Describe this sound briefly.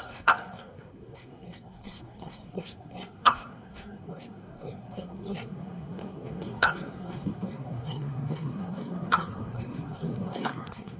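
Tree squirrel (bajing) calling.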